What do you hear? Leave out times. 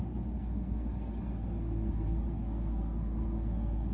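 Diesel engine of a JCB 3DX backhoe loader running steadily as it digs and loads soil, a continuous low rumble.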